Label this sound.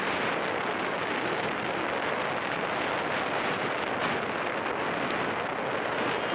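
wind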